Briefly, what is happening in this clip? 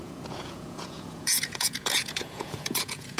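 A spatula scraping and tapping ground sweetcorn out of a plastic cup into groundbait.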